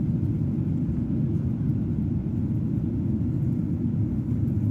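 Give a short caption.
Steady low roar inside the cabin of a Boeing 777-200ER in flight: engine and airflow noise.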